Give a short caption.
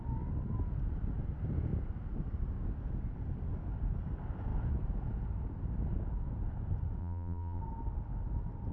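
Airflow buffeting the camera microphone in paraglider flight: a steady low rushing, with a faint thin tone wavering slightly in pitch underneath.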